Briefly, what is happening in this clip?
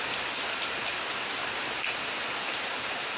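Steady rain falling, an even hiss with sharp ticks of single drops striking close by now and then.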